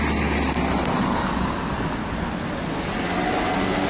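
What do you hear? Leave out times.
Street traffic: motor vehicle engines running and passing, with a steady low hum that swells and fades.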